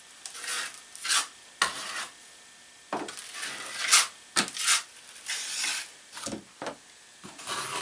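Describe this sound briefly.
An 8-inch steel drywall knife scraping premixed joint compound along metal corner bead as the finish coat is put on and wiped off. It starts as a run of short scrapes and taps.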